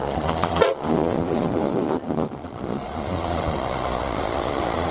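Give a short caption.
Norfolk Southern eastbound intermodal freight train passing close by.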